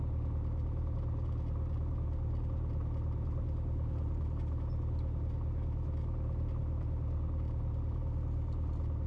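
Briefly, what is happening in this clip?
Carbon Cub FX-3 light aircraft's piston engine and propeller running steadily in flight, heard inside the cockpit as a loud, even drone.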